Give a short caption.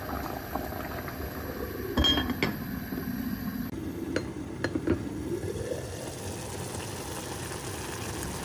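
Rice and orzo pilaf boiling gently in a pot under a glass lid: a faint, steady bubbling with scattered light glassy clinks.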